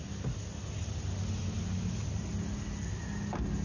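Steady low hum of the Daihatsu Sigra's engine idling, with a small click about half a second in. Near the end comes a single loud thump as a car door is shut.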